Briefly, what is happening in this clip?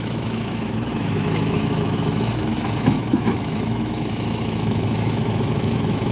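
JCB backhoe loader's diesel engine running steadily under load while the backhoe digs into rubble.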